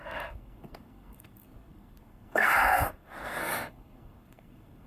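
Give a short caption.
A man breathing forcefully while straining through curls against band resistance.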